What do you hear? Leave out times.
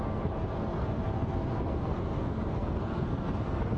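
Honda FourTrax Foreman ATV's single-cylinder engine running steadily under way, with wind noise on the microphone.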